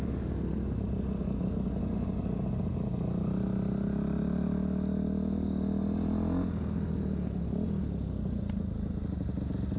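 Dirt bike engine running while being ridden, heard from the rider's helmet. Its note holds steady, climbs slowly through the middle and falls off sharply about two-thirds of the way through.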